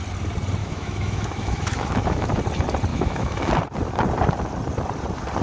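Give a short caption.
Motorcycle running along a road, its low engine drone under wind buffeting the microphone.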